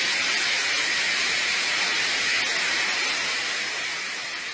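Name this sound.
jet aircraft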